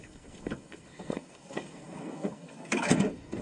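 Clear plastic fish-measuring sleeve crinkling and rustling in the hands as a white bass is worked out of it, in a run of irregular crackles with one louder rustle about three seconds in.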